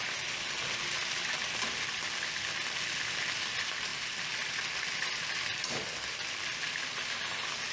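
Chicken pieces frying in achuete (annatto) oil in an aluminium wok: a steady sizzle with scattered small crackles.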